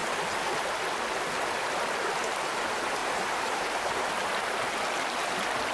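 Shallow rocky stream running over stones, a steady rush of water.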